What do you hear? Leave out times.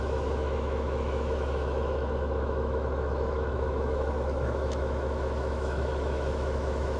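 Radio-controlled model construction machines working, with a steady diesel-like engine drone with a low hum, and a few light knocks.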